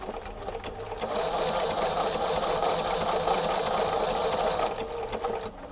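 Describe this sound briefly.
Bernina sewing machine running a narrow blanket stitch.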